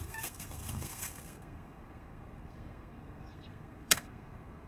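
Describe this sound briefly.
Arcade push-buttons clicking.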